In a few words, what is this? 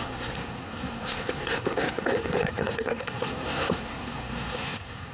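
plastic packaging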